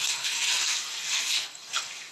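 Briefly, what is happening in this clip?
Sliced tomatoes tipped from a steel plate into a large pot of hot biryani masala, hissing and sizzling in bursts as they hit.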